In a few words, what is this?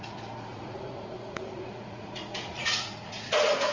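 pot lid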